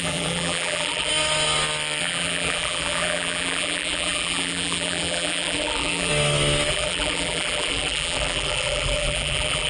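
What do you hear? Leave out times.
Gaui EP200 electric radio-controlled helicopter in flight: a steady hum from its motor and rotors that wavers up and down in pitch as it manoeuvres, over a low rumble of wind on the microphone.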